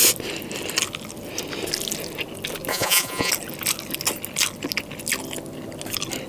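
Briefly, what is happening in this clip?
Close-miked mukbang eating of spicy instant noodles.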